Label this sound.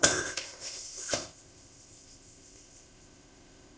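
food handling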